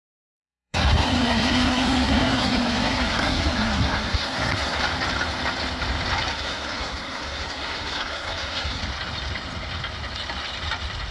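After a second of silence, a John Deere 6215R tractor's six-cylinder diesel cuts in, working steadily under load as it pulls a plough, with a low hum that fades out partway through as the tractor moves away.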